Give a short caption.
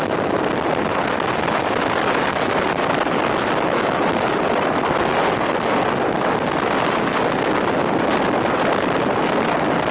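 Formula powerboat running at top speed: a steady rush of wind over the microphone and water along the hull, with the boat's engine running under it.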